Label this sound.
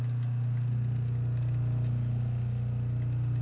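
electric motor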